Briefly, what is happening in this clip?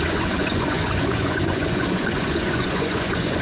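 Steady outdoor background hiss with faint clicks and handling noise as a baitcasting reel is worked on by hand.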